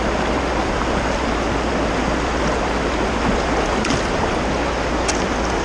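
Steady rush of the Neversink River's flowing water, with two short sharp ticks about a second apart near the end.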